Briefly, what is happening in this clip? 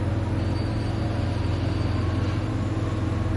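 Steady low rumble of urban construction machinery and traffic.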